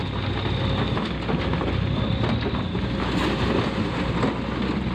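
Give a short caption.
Dump truck's engine running steadily.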